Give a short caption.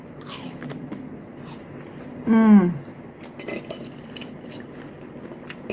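Someone eating from a plate: a fork clicking and scraping on the plate, with chewing and small mouth sounds.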